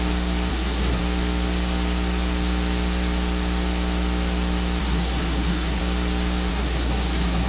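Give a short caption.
Steady electrical hum made of several fixed low tones, over a constant hiss, unchanging throughout.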